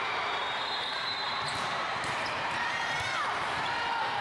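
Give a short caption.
Steady din of a large sports hall during volleyball play: background chatter from many people, sneakers squeaking on the court and balls being hit.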